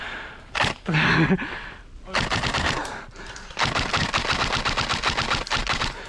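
Airsoft gun firing: one shot about half a second in, then a short full-auto burst and a longer burst of rapid shots, about ten to twelve a second, lasting around two seconds.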